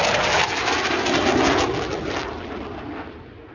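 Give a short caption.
Military fighter jet making a low display pass: loud jet engine noise with a deep rumble.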